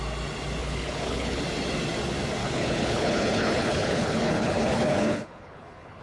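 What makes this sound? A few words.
train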